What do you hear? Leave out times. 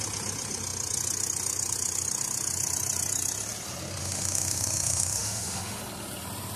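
Mahindra 475 DI SP Plus tractor's four-cylinder diesel engine running hard while the tractor is stuck in deep paddy mud. The engine pushes in two long surges.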